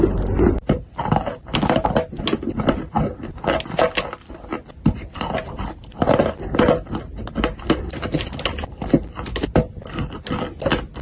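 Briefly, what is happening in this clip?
Close-up biting, crunching and chewing of edible clay and chalk.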